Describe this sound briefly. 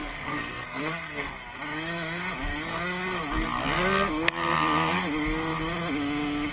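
Honda CR125 two-stroke single-cylinder motocross engine being ridden hard: its pitch climbs and drops again and again as the rider accelerates, shifts and backs off.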